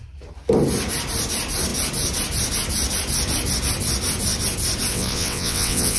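Sandpaper scrubbed quickly back and forth on the sanded tub panel of a ute, starting about half a second in: a steady scratchy rasp pulsing about five strokes a second.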